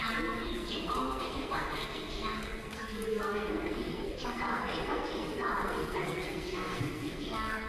HSR Taoyuan Station, Taiwan - At the station platform
At the station platform, Binaural recordings, Sony PCM D100+ Soundman OKM II